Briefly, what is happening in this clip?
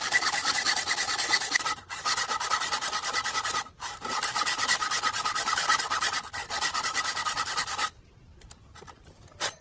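A round file rasping across the steel cutter teeth of a chainsaw chain, sharpening it in runs of repeated strokes.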